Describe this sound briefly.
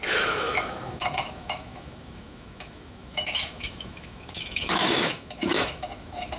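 Steel open-end wrenches clinking against each other and against the exhaust-stud nuts on a motorcycle engine: scattered sharp clicks and clanks.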